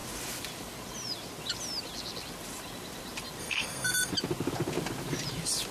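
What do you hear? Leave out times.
Wild birds giving short, scattered chirps and whistles over faint outdoor ambience.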